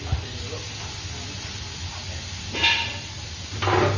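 Steady hiss over a low hum from workshop machinery running, with a short higher-pitched sound about three seconds in.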